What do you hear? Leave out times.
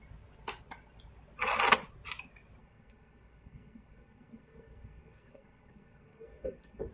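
Stihl MS250 chainsaw carburetor and its plastic and metal parts being handled and fitted by hand: scattered clicks and knocks.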